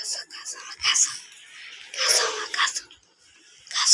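Soft whispered voice in a few short, breathy bursts, with a sharp click about a second in.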